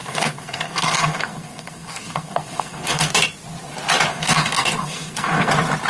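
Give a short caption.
Irregular clicks and clatter of die-cast Hot Wheels cars knocking against each other and against the plastic lanes of a toy launcher truck as they are pushed and handled.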